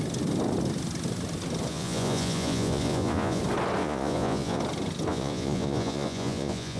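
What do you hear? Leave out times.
Multi-crop thresher running in the field: a steady engine hum under a dense rushing noise of crop being threshed and chaff blown out.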